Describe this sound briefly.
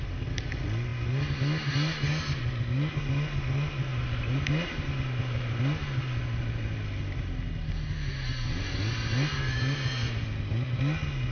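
Polaris Rush 800 snowmobile's two-stroke twin engine running under way, its pitch rising and falling again and again as the throttle is worked.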